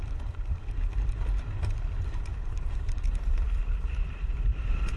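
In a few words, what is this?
wind noise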